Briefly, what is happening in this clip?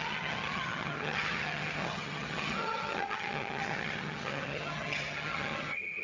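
Spectators' voices echoing in an indoor ice rink, with a few faint knocks from hockey sticks and puck.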